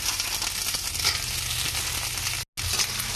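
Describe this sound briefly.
Clams sizzling in a hot wok on sautéed ginger, onion and garlic as they are stirred with a metal spatula.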